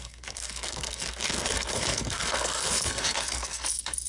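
Small clear zip-top plastic bag crinkling as it is handled and pulled open and a chain necklace is drawn out of it: an irregular run of crackles with a short lull near the end.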